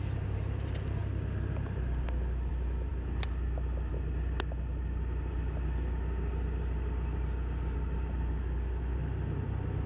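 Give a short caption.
Small boat underway: its engine runs with a steady low rumble, mixed with the rush of water along the hull.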